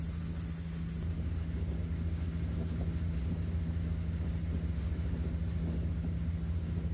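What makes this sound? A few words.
ferry engine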